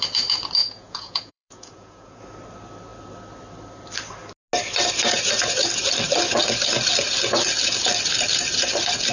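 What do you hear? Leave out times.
A spoon clinking in a measuring cup.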